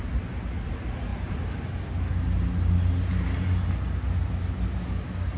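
Street traffic: the low engine rumble of a passing vehicle, swelling to its loudest about two and a half seconds in.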